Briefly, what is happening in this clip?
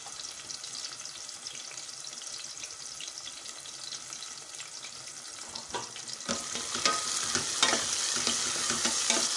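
Shallots, garlic, green chillies and tomatoes sizzling in oil in a stainless steel pot, the onion-tomato base being sautéed until soft.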